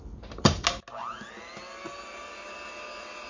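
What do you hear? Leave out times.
Electric hand mixer whipping fresh cream in a glass bowl.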